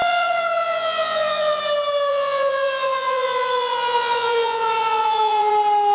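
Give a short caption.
Federal Signal 2001-130 rotating outdoor warning siren sounding the attack signal.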